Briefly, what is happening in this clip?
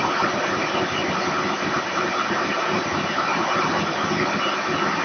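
Steady, faint background hiss of room tone with a low hum and no distinct events.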